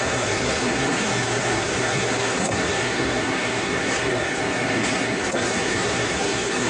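Steady mechanical hum with several held tones from a motor-driven test rig turning an Anvil SPF-Mini butterfly valve. Two sharp clicks come through, the first a little past the middle and the second about three seconds later.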